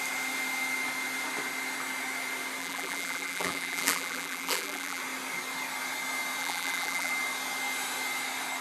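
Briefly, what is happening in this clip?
Electric heat gun running steadily: a fan blowing with a constant high whine and a lower hum. A few short knocks and taps come through it.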